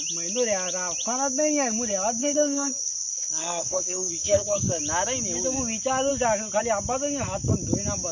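A steady, high-pitched insect drone, crickets by their sound, runs without a break under men's voices talking.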